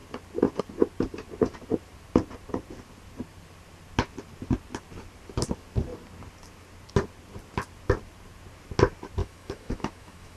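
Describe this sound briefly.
Fingers picking at and opening a small cardboard box: irregular runs of short clicks, taps and scratches.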